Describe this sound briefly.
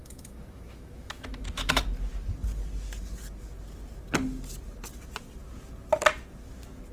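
A handful of light clicks and taps at a desk.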